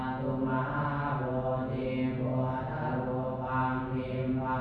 Luang Prabang, Wat Mai, Ceremony